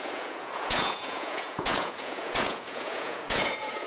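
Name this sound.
shotgun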